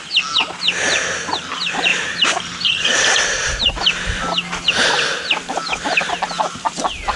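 Chickens: baby chicks peeping in a steady stream of short, high, falling chirps, with hens clucking underneath.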